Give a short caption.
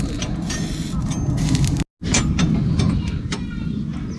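Clicks and clinks of a steel iron plate on the grill of a fire stand as it is set down and tilted over a charcoal and wood fire to dry it during seasoning, with crackling from the fire. A steady low wind rumble runs underneath.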